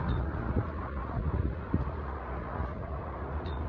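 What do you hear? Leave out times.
Steady low rumble of road traffic outdoors, with a few faint high ticks.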